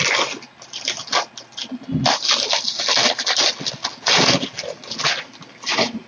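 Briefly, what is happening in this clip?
Trading card pack wrapper being torn open and crumpled by hand: irregular crackly rustling in short bursts.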